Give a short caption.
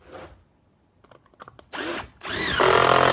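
Cordless drill running in three short bursts, its motor pitch rising and falling, turning the long screws that hold the wooden mold clamp together. A few faint knocks come before the first burst.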